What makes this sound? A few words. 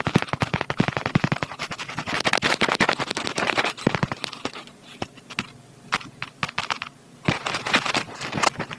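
touchscreen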